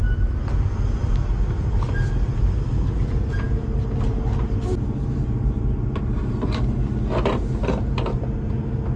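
Steady low machine rumble with a faint hum. In the second half come a few sharp metal clicks and taps as a deck fuel fill fitting is worked open with a tool.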